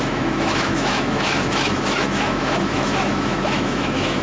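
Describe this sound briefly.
Oil paint being worked onto a stretched canvas with a painting tool.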